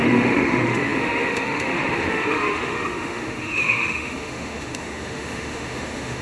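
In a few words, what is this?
vehicle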